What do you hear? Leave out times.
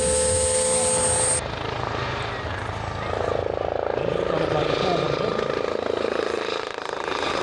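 Helicopters flying close by: rotor noise with a steady high turbine whine, cut together from several shots so that the sound changes abruptly a few times.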